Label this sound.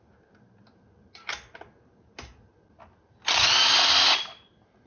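power drill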